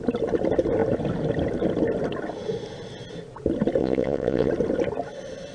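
Scuba diver breathing through a regulator underwater: two loud bursts of exhaled bubbles gurgling past, each followed by a shorter, quieter hiss of inhaling.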